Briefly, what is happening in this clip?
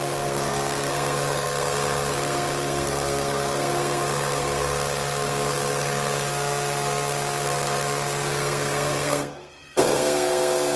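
Makita cordless drill running steadily as it bores into a plastered masonry wall, its motor holding one even pitch.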